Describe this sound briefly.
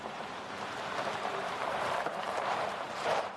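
A motor vehicle passing.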